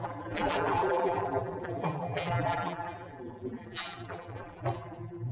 Litvínov, Česká republika - playing kicker
more infos in czech:
Česko, European Union, 26 May 2013, ~15:00